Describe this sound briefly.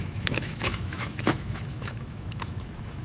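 Sheets of paper being shuffled and handled: an irregular scatter of short rustles and crackles.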